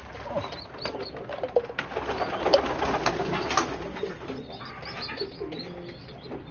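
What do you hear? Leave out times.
Pigeon squabs peeping with many short, high, repeated squeaks, the begging calls of chicks waiting to be fed.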